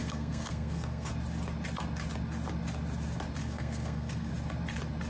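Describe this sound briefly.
Tarot cards being shuffled by hand: a continuous run of quick card flicks and riffles.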